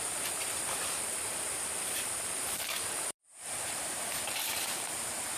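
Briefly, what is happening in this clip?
Insects droning steadily at a high pitch.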